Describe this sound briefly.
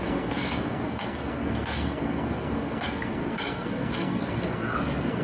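Metal spoons and forks clinking and scraping against plates at irregular moments as two people eat, over a steady low hum.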